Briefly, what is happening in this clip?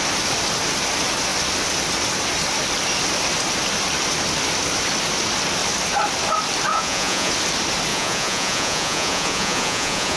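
Heavy rain falling steadily on wet ground, puddles and foliage, a constant even hiss.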